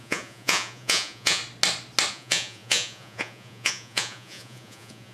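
A hammer strikes the end of a long, thin screwdriver used as a drift, driving the wrist pin out of the number 2 piston in a Subaru EJ25 boxer engine block. There are about eleven sharp blows, a little over two a second, and they stop about four seconds in.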